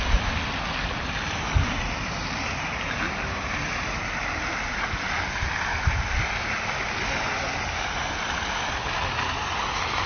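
Steady outdoor wind noise, with a few low gusts buffeting the phone's microphone.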